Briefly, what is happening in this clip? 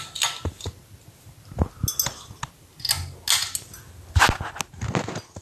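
A string of irregular clicks and taps from working the pull chain of a Progress Lighting AirPro ceiling fan, with the chain and switch clicking as the fan is switched on and starts to turn.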